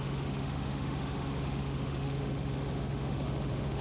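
Helicopter engine and rotor noise heard from inside the cabin in flight: a loud, steady drone with a strong low hum.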